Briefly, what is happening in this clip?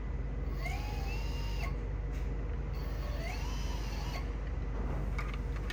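Electric motors of two small brushless underwater thrusters whining as they run out of water on remote control. Early on a whine winds down and falls in pitch. Later the motors repeatedly spin up with a rising whine, hold speed briefly and cut off, about seven short bursts over a steady low hum.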